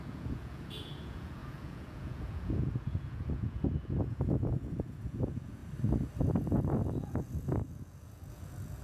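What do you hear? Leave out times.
Steady low rumble of road traffic outdoors, with a few short high-pitched chirps.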